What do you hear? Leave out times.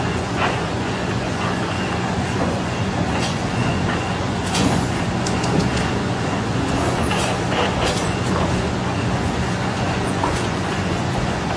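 Boxing gloves landing punches, with feet shuffling on the ring canvas, as scattered irregular smacks over a steady low hum.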